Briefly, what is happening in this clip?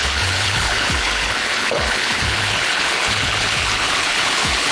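Diced tomatoes and sautéing onions and garlic sizzling in a hot cast-iron skillet, a steady frying hiss.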